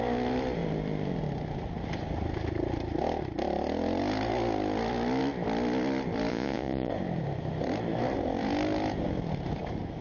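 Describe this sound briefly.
Motocross bike engine heard from the bike itself, muffled, revving up and falling back again and again as it is ridden around a dirt track, with clatter from the bike.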